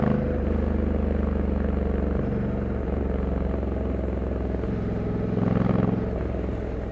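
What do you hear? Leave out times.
2021 Honda Africa Twin 1100 DCT's parallel-twin engine on the move through its stock exhaust.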